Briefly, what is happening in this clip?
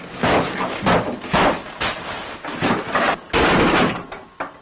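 A run of irregular knocks and bangs with rustling and scraping between them, as of wooden boards or a door being struck and handled, with several louder clusters of blows.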